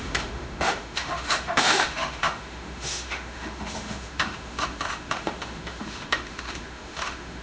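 Hand trowel scraping and clinking against the back of a ceramic tile as grey mortar is spread on it, in a run of short, irregular strokes, the loudest about one and a half seconds in.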